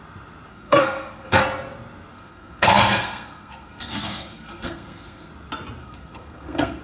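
Kitchenware clattering: about seven sharp clinks and knocks of utensils, pots or dishes being handled, each with a short ring, the loudest about two and a half seconds in.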